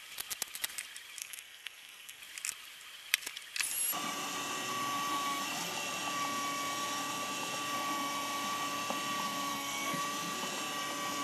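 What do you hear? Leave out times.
A few handling clicks.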